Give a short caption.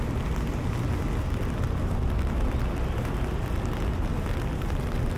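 Rain ticking on an open umbrella overhead, over a steady low rumble.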